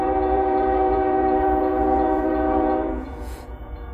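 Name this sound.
train horn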